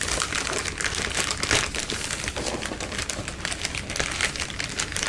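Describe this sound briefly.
Plastic poly mailer bag crinkling and rustling as hands pull it open.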